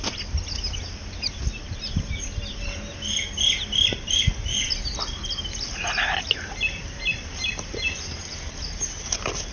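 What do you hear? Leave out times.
Small birds chirping in short repeated calls.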